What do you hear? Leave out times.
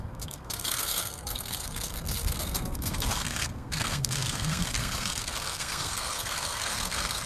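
Small metal coffee-kit cups and lids clinking and clicking as they are handled.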